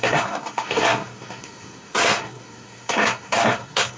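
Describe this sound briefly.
Craft supplies in plastic packaging rustling and knocking as they are rummaged through: a run of irregular clicks and knocks.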